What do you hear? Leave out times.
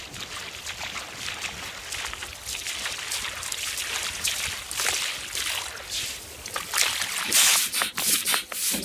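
A person wading through ankle-deep water and towing an inflatable dinghy.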